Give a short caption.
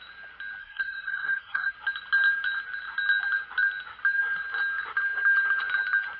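A hunting dog's collar bell jangling without a break as the dog runs and quests through the undergrowth.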